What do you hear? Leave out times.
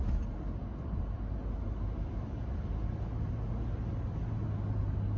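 Car driving at road speed: a steady low rumble of engine and tyre noise heard from inside the cabin, with a low engine hum that shifts slightly in pitch now and then.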